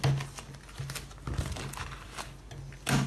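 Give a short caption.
Plastic photocard sleeves rustling and crinkling as the pages of a D-ring binder are turned by hand.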